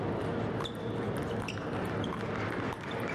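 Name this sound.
metal clicks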